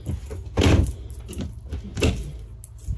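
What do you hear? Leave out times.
Cabinet and wardrobe doors in a travel trailer being opened and shut: a string of sharp knocks and latch clicks, about eight of them.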